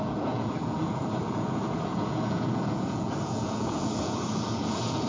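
Blackpool open-top boat tram running along the track, its wheels rumbling on the rails with a few brief clicks, growing slightly louder as it comes closer.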